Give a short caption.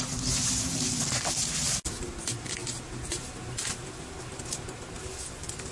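Handling sounds of digging up and preparing a banana corm: rustling and scraping in dry leaves and soil, a few sharp clicks.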